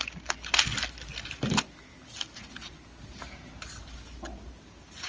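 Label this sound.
paper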